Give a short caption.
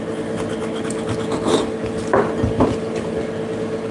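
A knife cutting a lemon on a wooden cutting board, with a few light knocks of the blade against the board, over a faint steady hum.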